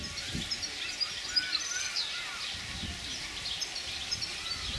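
Small birds chirping and twittering throughout, short high calls and a few brief whistled glides, over low rumbles, the loudest of which comes right at the start.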